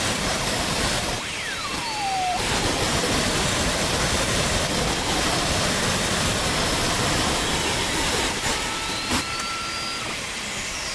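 Table saw running and ripping along the edge of a thick block of apitong hardwood: a steady high whine with the cutting noise, and a short sharp knock late in the cut. The noise drops away as the cut finishes.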